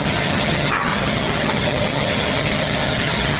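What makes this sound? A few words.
packing machine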